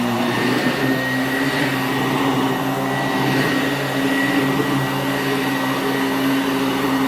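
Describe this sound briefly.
Sanitaire SC899 upright vacuum cleaner running steadily as it is pushed over carpet: a constant motor hum with a thin high whine.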